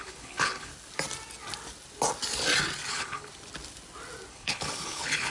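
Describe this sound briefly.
Wooden spatula stirring and scraping fried rice around a metal pan, with a few sharp knocks of the spatula against the pan.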